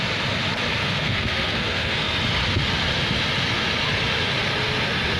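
Muddy floodwater rushing in a steady torrent, pouring down between the sleepers through the washed-out ballast beneath a railway track.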